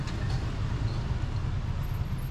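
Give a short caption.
Slow, congested street traffic: vehicle engines idling close by, a loud, steady low rumble under a general traffic noise.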